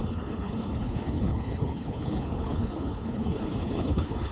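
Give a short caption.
Airbus A380 taxiing at close range, its four jet engines giving a loud, steady rumble at taxi power.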